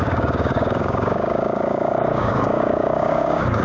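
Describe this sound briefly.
Yamaha WR450F single-cylinder four-stroke dirt bike engine running under way on a trail, the revs shifting with the throttle.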